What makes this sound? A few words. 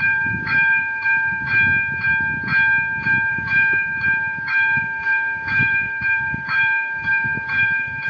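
crossing bell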